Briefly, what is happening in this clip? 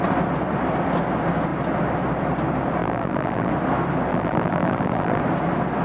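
Steady jet airliner cabin noise in flight: an even rush of air and engine sound.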